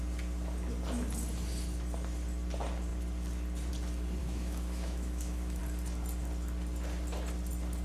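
Steady low electrical hum on the recording, with scattered footsteps, shuffles and small knocks as people walk up an aisle.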